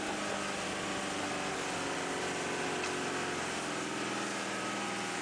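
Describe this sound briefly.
Motorboat engine running under way, with wind on the microphone and the rush of water along the hull.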